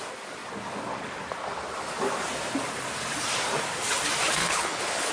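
Water rushing along the hull of a sailing yacht under way, heard from inside the cabin, growing louder in the second half, with a few light knocks.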